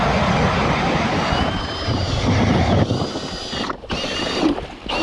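Drill-powered ice auger boring through the ice, driven by a Milwaukee Fuel cordless drill: the blades grind steadily under a high motor whine. It stops briefly about three and a half seconds in, then runs in two short bursts near the end.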